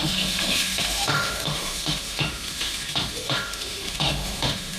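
Chopped garlic sizzling in hot oil in a metal wok while a metal spatula stirs it, with repeated scrapes and clinks of the spatula against the pan and the wok ringing briefly twice.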